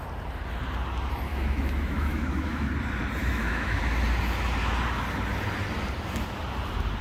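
Road traffic going by: tyre and engine noise of passing cars and lorries over a low rumble, swelling as a vehicle passes about three and a half to four and a half seconds in, then easing off.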